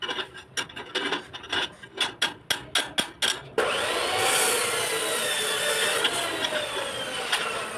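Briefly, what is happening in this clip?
Steel rebar being worked by hand: irregular clinks and taps of metal on metal.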